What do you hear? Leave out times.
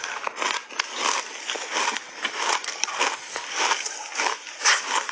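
Crunching and chewing of a frozen matcha ice slab coated in milk powder, bitten off in big bites.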